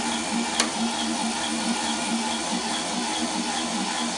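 Small electric motors and drive of a fischertechnik robot arm with pneumatic compressor running steadily: an even hum with a faint regular pulse, and a single sharp click just under a second in.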